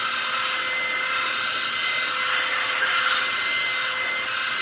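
Handheld hair dryer running steadily at close range, a rush of air with a steady high motor whine, drying hair gel on a stocking cap until it is tacky.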